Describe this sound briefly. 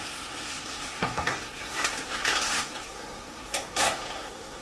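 Onions sizzling as they are sautéed in butter and olive oil in a pot, with clicks and taps of a utensil stirring them.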